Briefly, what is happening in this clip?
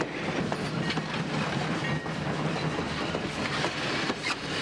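Model railroad cars rolling past close by: a steady rumble of wheels on the track with irregular sharp clicks over the rail joints.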